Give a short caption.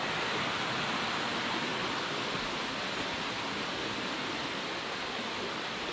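Steady rush of flowing water, even and unbroken.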